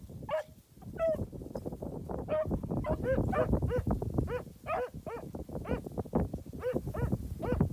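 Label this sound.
beagle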